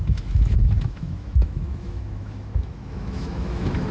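Low rumble inside the cabin of a Tesla Model S electric car rolling slowly, with a single sharp thump about one and a half seconds in.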